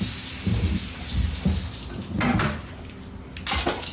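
A metal spoon knocking against a seasoning jar and bowl while jerk seasoning is scooped out: one sharp knock about halfway through, then a quick run of knocks near the end, over a faint hiss.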